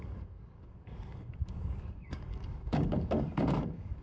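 Battery string trimmer being set down on a pickup's ribbed plastic bed liner: a few light clicks, then a cluster of sharp knocks and clatter near the end.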